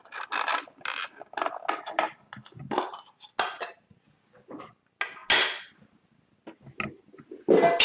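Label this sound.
plastic wrap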